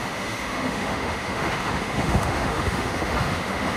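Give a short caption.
Engine noise of running farm machinery, a steady low hum with broad mechanical noise.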